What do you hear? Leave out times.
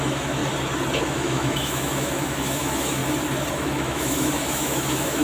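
Steady hum of an induction cooktop with water simmering in a steel frying pan.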